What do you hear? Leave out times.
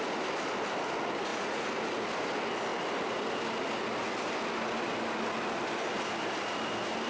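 Kawasaki-built R68A subway train pulling into an underground station, a loud steady rumble of wheels on rail with rapid clicking over the rail joints as the cars pass.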